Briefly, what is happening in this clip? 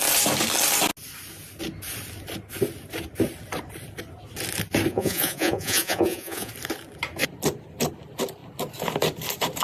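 Slime being squeezed and kneaded by hand: dense wet crackling, clicking and squishing.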